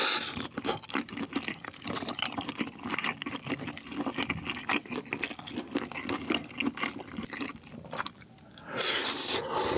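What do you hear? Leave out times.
Close-miked wet chewing and mouth smacking of saucy spicy rice cakes and sausage in melted cheese, full of small sticky clicks.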